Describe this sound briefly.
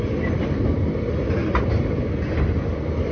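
Empty freight wagons rolling past at close range: a steady low rumble of steel wheels on the rails, with scattered sharp clicks and clanks.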